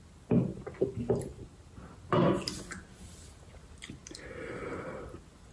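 A man drinking a carbonated drink from an aluminium can: a few short gulping and swallowing sounds about half a second in, then a louder sharp sound about two seconds in, and a faint breath out near the end.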